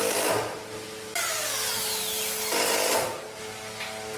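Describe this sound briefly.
Cordless drill driving screws through a steel door hinge into a wooden door frame.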